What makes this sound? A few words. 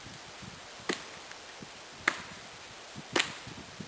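knocking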